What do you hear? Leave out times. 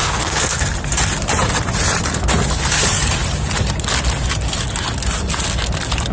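Aluminium foil crinkling and rustling as a foil food packet is folded over and crimped shut by hand, with louder rustles now and then.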